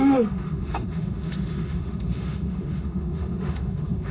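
Steady low outdoor background rumble, with a short hummed vocal sound, like a falling 'mm', a quarter second in and a few faint ticks.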